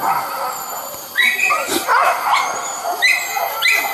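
Hunting dogs yelping and barking in short, high-pitched calls, several in quick succession from about one and a half seconds in, over a steady background hiss.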